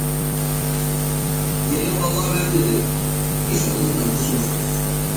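Steady electrical mains hum with a ladder of overtones, with faint indistinct wavering sounds twice, about one and a half and three and a half seconds in.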